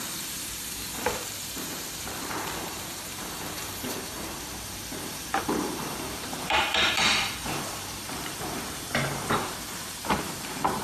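Mussels and shrimp sizzling faintly on an electric grill's ridged nonstick plate, with scattered sharp clicks and knocks; the loudest is a quick run of three about six and a half seconds in.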